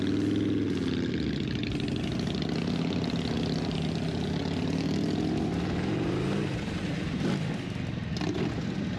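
Motorcycle engine running as the bike is ridden. Its note dips and rises early on, climbs steadily as it accelerates, then drops back at a gear change about two-thirds of the way through.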